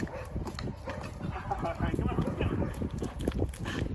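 A person's footsteps and a German Shepherd's paws on asphalt while the dog is walked on a leash: irregular clicks and scuffs throughout, over a steady low rumble.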